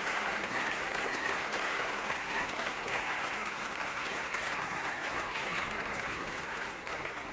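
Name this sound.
audience applause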